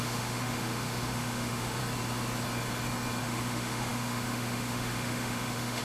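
Steady low hum over a faint hiss, with one faint tick about five and a half seconds in.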